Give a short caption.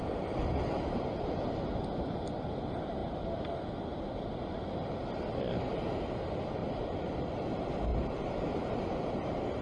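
Ocean surf surging and breaking against a sandstone rock shelf: a steady wash with a few heavier low thumps, and wind buffeting the microphone.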